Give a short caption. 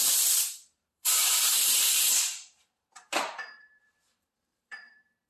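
Compressed-air blow gun blowing dirt off a miter saw's laser guide.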